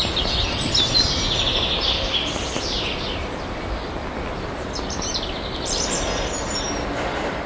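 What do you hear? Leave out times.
Small songbirds chirping and singing in repeated short phrases, over outdoor background noise.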